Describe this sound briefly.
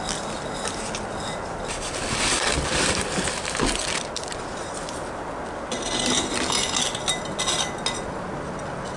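Terracotta plant pots and a glass bowl being handled on a table: scattered sharp clinks and knocks, with the crumbly rustle of potting soil being pressed in by hand.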